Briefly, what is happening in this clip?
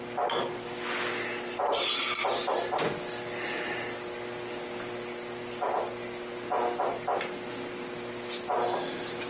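Metal tools and a cast part being handled and set down on a surface plate: scattered light knocks and clicks with a few brief scrapes, over a steady low hum.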